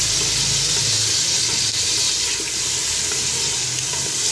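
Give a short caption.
Beef pieces frying in hot oil in an aluminium pressure cooker, a steady sizzling hiss as they are stirred with a wooden spatula to brown the meat, with a low hum underneath.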